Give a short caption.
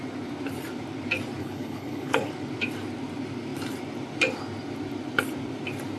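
Wooden spatula stirring pork ribs and vegetables in thick sauce in a wok, giving irregular clicks and knocks against the pan and wet squishing, over a steady low hum.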